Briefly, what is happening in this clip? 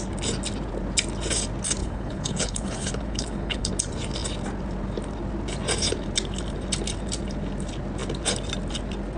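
Close-miked eating of bony braised fish with chopsticks: wet chewing, lip smacks and many small sharp mouth clicks.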